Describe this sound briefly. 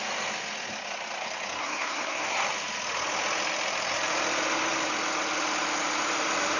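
Diesel fire engines pulling away.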